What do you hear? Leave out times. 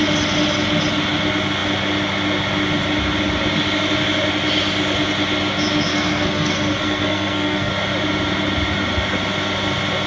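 AXYZ 4008 CNC router, with a 10 HP HSD spindle, routing a sheet on its vacuum table: a steady mechanical drone with several held tones as the bit cuts through the material.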